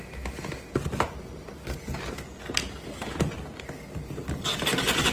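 A few light clicks and knocks from a small red-lidded food chopper being handled, then, about four and a half seconds in, a steady rattling as it starts mixing the powdered-sugar and cream icing inside it.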